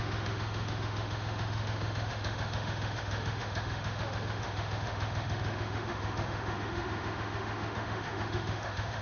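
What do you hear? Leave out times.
Ford 3400 tractor's three-cylinder engine idling steadily.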